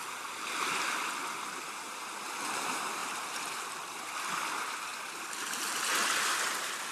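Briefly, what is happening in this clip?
Sea waves washing onto a shore.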